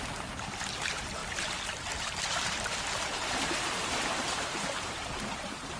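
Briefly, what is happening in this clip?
Small sea waves lapping and sloshing against algae-covered rocks at the water's edge, the wash rising and easing gently with a few faint splashes.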